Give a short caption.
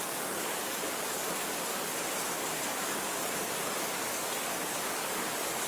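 Steady rain falling: an even hiss, strongest in the high range, with faint ticks of single drops here and there.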